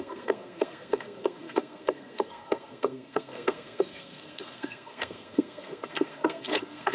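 Fritter dough being beaten by hand in a bowl: regular slapping strokes about three a second, turning irregular about halfway through.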